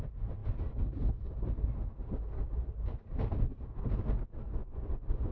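Indian passenger train coach running along the track, heard from its open door: a loud, steady rumble of steel wheels on rails with frequent clicks and knocks.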